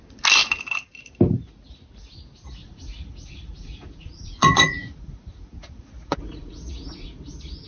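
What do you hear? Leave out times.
Glass on glass: a glass lid knocks and clinks, ringing briefly, as it is set onto a large glass jar.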